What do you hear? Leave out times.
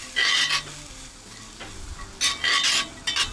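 Metal spoon stirring diced bacon and onion in a hot cast iron pot, scraping the bottom in a string of uneven strokes over a low sizzle of frying fat.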